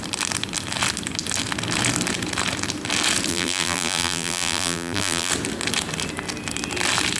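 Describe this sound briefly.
Clear plastic bag crinkling and crackling irregularly as the slow-rising foam squishy toy inside it is squeezed and handled.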